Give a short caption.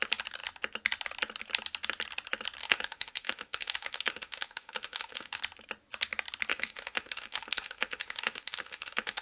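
Fast, continuous typing on an NK65 mechanical keyboard with prelubed NK_ Silk Yellow linear switches and PBT Cherry-profile keycaps, in a polycarbonate case on an aluminium plate. A dense run of key clacks is broken by a few brief pauses.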